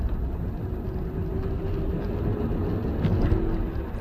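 Truck driving along at low speed: steady low engine and road rumble heard from a dashcam in the cab, with a faint steady hum through the middle.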